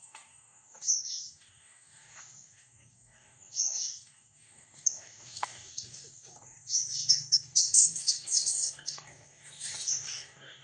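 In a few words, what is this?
monkey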